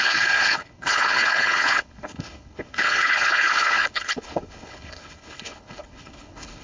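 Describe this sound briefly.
Cordless drill running at a steady speed with a high whine as it drills a pinhole through a new metal wheel-hub dust cap.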